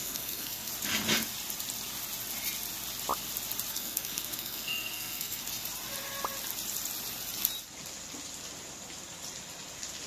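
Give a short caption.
Greens and tomatoes sizzling in a wide frying pan, with a few spoon clicks against the pan.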